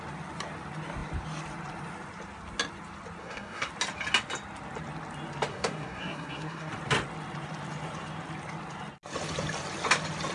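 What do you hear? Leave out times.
Tomato masala sizzling and bubbling in a cooking pot, with a spatula scraping and knocking against the pan now and then. A steady low hum runs underneath.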